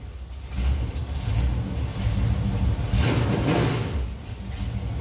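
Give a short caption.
Rebuilt 5.7 L Vortec small-block Chevy V8 on an engine run stand, running through open headers and revved by hand at the carburetor.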